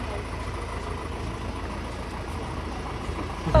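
Vehicle engine idling, a steady low rumble heard from inside the cab. Near the end the rumble suddenly grows much louder and voices start.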